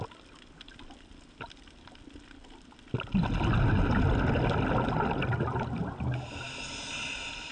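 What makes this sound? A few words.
scuba regulator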